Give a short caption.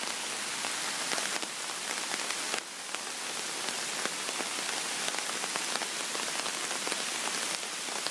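Heavy rain falling steadily, mixed with the rush of a muddy flooded stream pouring over rocks.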